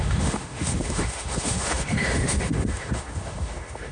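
Running feet and dogs' paws thudding irregularly on wet grass close to a moving handheld microphone, with one sharper knock about three seconds in.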